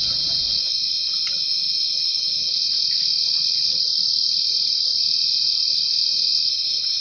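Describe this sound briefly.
Steady chorus of insects chirring, a dense high-pitched drone.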